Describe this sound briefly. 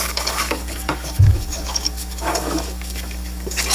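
Hand-handling noise from a rubber serpentine belt being worked around the stationary pulleys of an LS engine: faint rustles and light clicks.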